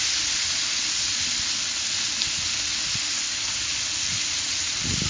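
Thick onion-tomato spice paste frying in oil in a wok, a steady sizzle with fine crackling; the paste is well fried and the oil has risen to the surface. A brief low thud comes near the end.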